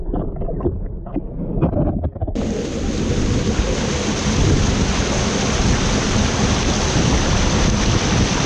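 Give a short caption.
Rushing water.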